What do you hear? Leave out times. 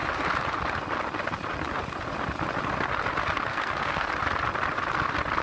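Steady rush of wind and road noise from a BMW motorcycle riding along, heard through a bike-mounted camera's microphone, with engine rumble underneath.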